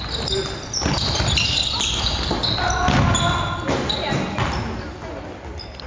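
Basketball game on a hardwood gym floor: sneakers squeaking in short, repeated chirps, the ball bouncing and feet thudding as players run, with a few voices calling out.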